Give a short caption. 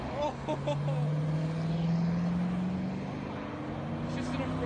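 A car engine held at high revs during a tyre-smoking burnout.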